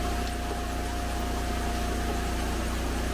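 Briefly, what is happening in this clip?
Eastonmade 22-28 hydraulic log splitter's engine and hydraulic pump running with a steady hum and whine.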